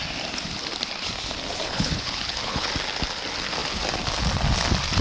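Rain falling steadily with scattered raindrop ticks, and wind buffeting the microphone, the low rumble growing stronger near the end.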